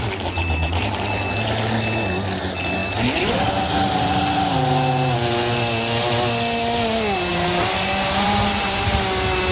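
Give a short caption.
Electric motor of an RC model yacht whining, its pitch rising and falling with the throttle.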